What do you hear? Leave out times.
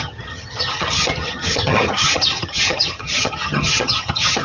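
Chickens clucking, with a run of short clicks and knocks.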